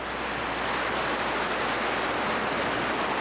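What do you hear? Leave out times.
Steady rush of ocean waves and wind that fades in and grows louder.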